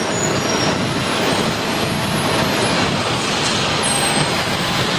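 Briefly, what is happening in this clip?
Hong Kong double-decker electric tram running along street rails, heard from its upper deck: a steady rumble of the moving car, with road traffic and buses around it.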